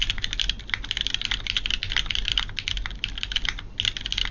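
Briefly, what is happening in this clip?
Fast, continuous typing on a Thebloodyez 70o mechanical keyboard: Cherry MX Black linear switches, lightly lubed, in a full aluminium plate, under GMK Hydro keycaps. It is a steady, unbroken stream of keystrokes.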